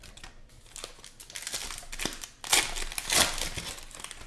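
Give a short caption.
Foil trading-card pack wrappers being torn open and crinkled by hand, in repeated bursts of crackly rustling with short lulls between them.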